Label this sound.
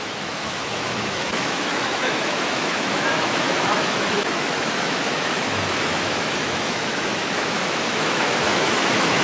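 ocean surf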